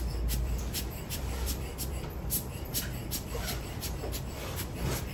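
Short puffs of air from a rubber bulb blower squeezed over and over, about two or three a second, blowing wet alcohol ink across the paper.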